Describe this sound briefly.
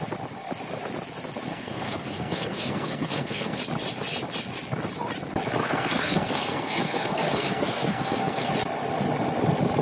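Wood lathe spinning a cup blank while a hand-held gouge cuts into it: a scraping hiss from the tool on the wood, broken by many short clicks.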